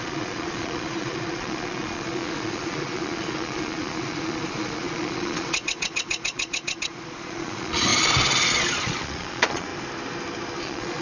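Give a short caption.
Steady machine hum inside the cockpit of the prototype Boeing 737 with its APU running.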